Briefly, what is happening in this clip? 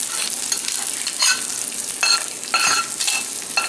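Perch fillets sizzling in butter in a nonstick frying pan on a gas burner. A metal utensil now and then scrapes and taps against the pan as the fillets are turned, giving short clicks over the steady hiss.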